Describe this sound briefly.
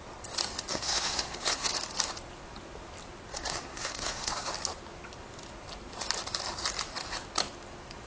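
Close-miked eating of a double quarter-pounder cheeseburger and crunchy fries: chewing and crunching, with several short crackly bursts of the paper wrapper being handled.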